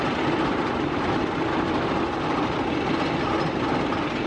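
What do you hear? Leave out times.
Rocky Mountain Construction hybrid roller coaster train running along its steel track, a steady rumble of wheels on rail.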